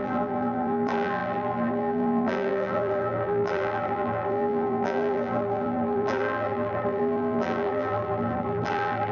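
The Seggauer Liesl, Styria's largest historic bell, swung by hand with a rope and ringing deep: seven clapper strokes, a little over a second apart, each over the bell's steady hum.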